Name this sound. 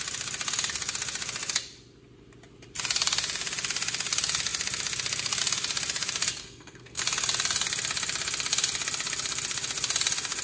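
impact wrench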